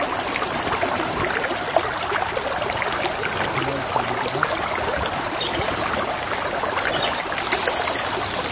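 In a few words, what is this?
stream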